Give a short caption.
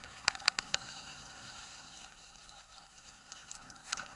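Wheels of a land-sailing rig rolling over gritty pavement, picked up by a camera fixed to the rig as a steady crackling rattle, louder in several stretches.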